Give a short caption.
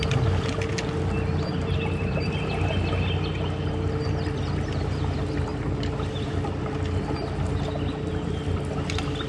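Aluminum jon boat on a river: a steady low hum with water sounds against the hull, and a few sharp knocks as a landed brown trout is handled in the boat.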